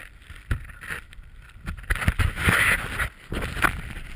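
Handling noise from a hand-held action camera being moved about: scattered knocks and rubbing against gloves and jacket, with a louder rush of noise about two to three seconds in.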